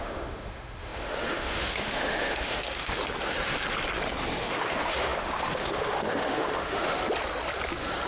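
River water rushing over stones in a broken, choppy run, with irregular sloshing and splashing of waders pushing through the shallows.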